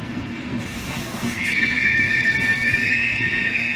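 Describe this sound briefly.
Intercity passenger coaches rolling into a station platform, their running rumble growing louder as they draw alongside.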